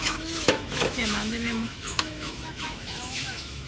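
A metal spoon scraping refried beans in a frying pan and serving them onto a plate, with a few sharp clicks of the spoon against the pan.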